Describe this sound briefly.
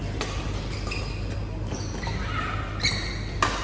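Badminton rally.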